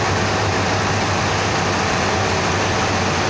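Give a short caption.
Steady mechanical drone of running machinery, an even hum with a constant tone that does not change, with a few faint light ticks on top.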